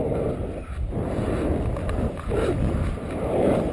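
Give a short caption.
Wind rushing and buffeting over the microphone of a paraglider in flight.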